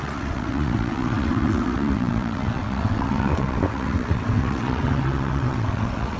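Steady rumble of motor-vehicle traffic and running engines.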